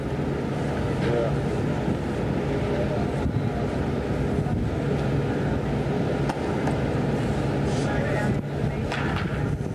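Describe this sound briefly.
Outdoor noise on a camcorder microphone: a steady rush of wind over a constant low hum, with indistinct voices in the background.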